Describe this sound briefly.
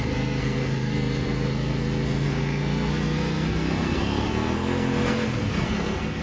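Adventure motorcycle engines running.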